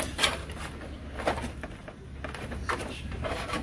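Plastic back cover of an all-in-one PC being pried at the edge with a thin metal opening tool: a few scattered clicks and scrapes, the sharpest right at the start.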